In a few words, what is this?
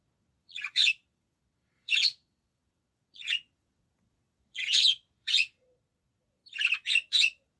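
budgerigar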